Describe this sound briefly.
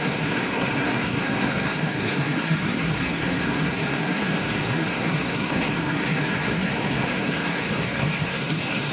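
YULONG XGJ850 biomass pellet production line running at full work: the pellet mill's drive and the conveyors make a loud, steady mechanical din with a constant low hum and a thin high whine over it, while pellets are being pressed and carried off.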